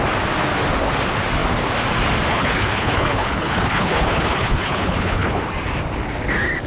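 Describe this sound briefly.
Electric motor and propeller of an 8S Juggernaut FPV flying wing in flight, heard from the onboard camera: a steady high whine over heavy wind rush.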